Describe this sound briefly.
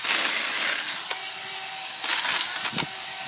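Worx 20V Jawsaw, a cordless clamp-jaw chainsaw, cutting through small dead branches one after another. A steady motor whine is broken by more than a dozen short, louder bursts as the chain bites through each branch.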